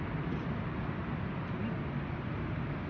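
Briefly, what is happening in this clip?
Rubber-tyred MR-73 Montreal Metro train moving through the station: a steady rumble and hiss.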